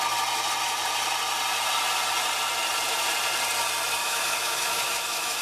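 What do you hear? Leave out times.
Central Machinery 4x36 belt and disc sander running with a steady hum while a rubber belt-cleaning stick is pressed against the moving sanding belt, giving a dense hissing scrub.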